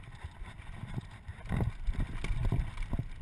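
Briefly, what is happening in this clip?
Mountain bike riding fast down a dirt trail: a steady low rumble from the tyres and the air rushing past, broken by frequent sharp knocks and rattles as the bike jolts over bumps, a few of them much louder than the rest.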